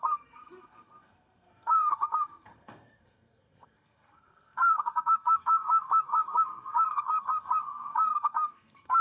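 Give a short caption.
Zebra dove calling.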